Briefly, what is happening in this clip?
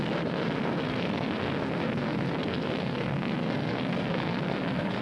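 Agena upper stage's Bell XLR81 liquid-fuel rocket engine in a static test firing, running at full thrust with a steady, unbroken rushing noise.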